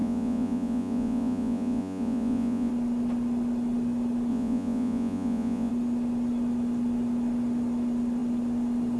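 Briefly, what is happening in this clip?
A steady low hum: one unchanging tone over a faint hiss.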